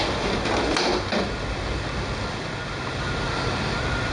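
Plastic click and a smaller knock from the HP OfficeJet 5230 printer's front access cover as it is lifted open, about a second in, followed by a steady low hum.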